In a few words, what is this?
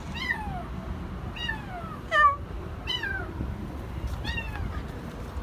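kitten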